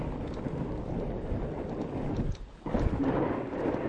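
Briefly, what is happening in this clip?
Fat-tire mountain bike rolling fast over an icy, snowy trail: loud, steady noise of the wide tyres on the frozen surface mixed with wind buffeting the microphone.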